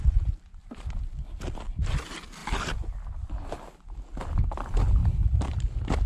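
Footsteps crunching irregularly over loose stones and gravel, with the rustle of a handful of plastic bags and paper plates being carried.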